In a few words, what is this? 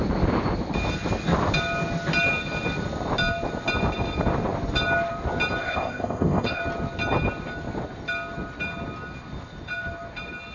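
locomotive bell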